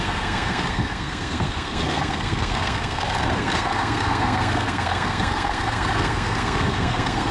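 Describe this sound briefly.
Motorcycle engine running steadily at low speed while riding over a rough gravel dirt road.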